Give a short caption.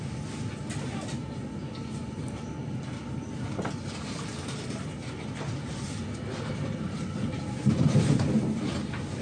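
Inside a moving Zürich S-Bahn S16 train: a steady low rumble of the carriage rolling on the rails.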